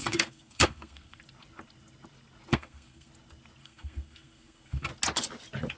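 Hands tying and knotting thin natural twine around a T-shirt rolled onto a stick: scattered short rustles and sharp clicks, with a busier cluster of handling noise about four and a half seconds in.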